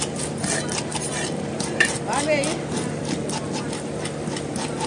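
A metal fish scaler scraping the scales off a small fish on a wet wooden chopping block, in quick repeated strokes, over a steady low hum.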